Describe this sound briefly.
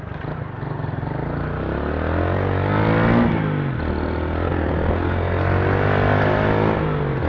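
Motorcycle engine heard from the rider's seat, accelerating and shifting up through the gears several times: the pitch climbs in each gear and drops back at each shift.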